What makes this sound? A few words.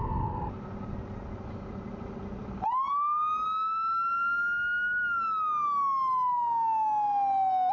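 siren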